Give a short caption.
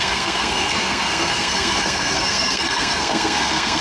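Class 38 (Prussian P8) steam locomotive working a passenger train, its exhaust beat and running gear sounding steadily.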